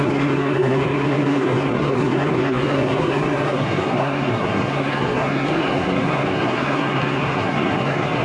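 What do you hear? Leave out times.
Steady drone of a 2010 MCI D4500CL coach's Cummins ISM diesel engine, with tyre and road noise, cruising at highway speed, heard from inside the passenger cabin. The engine's low hum and a higher steady tone hold constant, with no gear changes.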